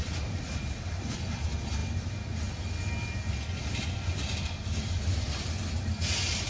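Tank cars of a freight train rolling past, a steady low rumble of steel wheels on the rails, with a brief hiss about six seconds in.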